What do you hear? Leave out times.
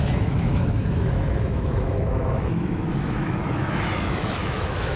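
Dassault Mirage F1's single Atar 9K-50 turbojet running loud as the jet flies low on final approach. As it passes.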